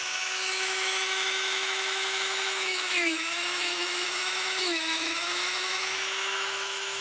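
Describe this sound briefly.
Rotary tool spinning a sanding drum against the rubber of a snooker pocket cushion.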